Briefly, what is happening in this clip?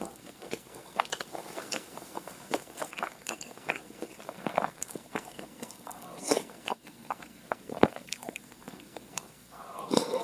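Close-miked eating sounds: a person chewing with wet mouth sounds and crisp crunching bites at irregular intervals.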